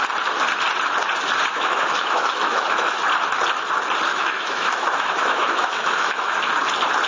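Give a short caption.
A large assembly applauding steadily in a long standing ovation, many hands clapping at once.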